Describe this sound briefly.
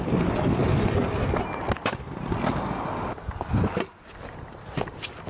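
Freestyle kick scooter's wheels rolling and rattling over paving stones, with several sharp clacks of the scooter hitting the ground.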